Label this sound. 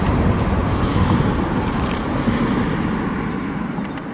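road traffic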